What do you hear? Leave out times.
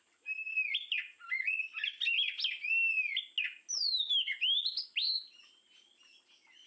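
Oriental magpie-robin (kacer) singing.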